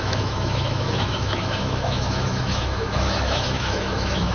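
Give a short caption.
Soft rustling of paper and string as string is drawn through holes in paper flower cutouts, with a few light clicks, over a steady low hum.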